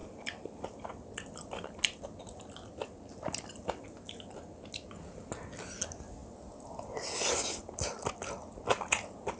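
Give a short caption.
Chewing and biting of kimchi fried rice close to the microphone: a rapid run of wet mouth clicks and smacks.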